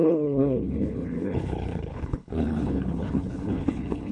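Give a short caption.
Tigers snarling and growling while mating.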